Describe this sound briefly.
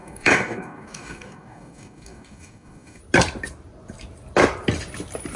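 Split firewood logs thrown one by one onto a woodpile, each landing with a sharp wooden knock against the other logs.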